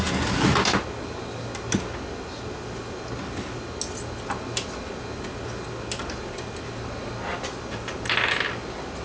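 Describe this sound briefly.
Metal clatter from handling a Yamaha KX670 cassette deck's sheet-metal chassis and front panel.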